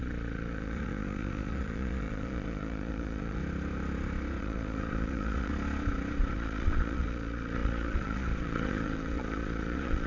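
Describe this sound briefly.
Enduro dirt bike engine running as the bike is ridden over a rough dirt track, the throttle opening and closing.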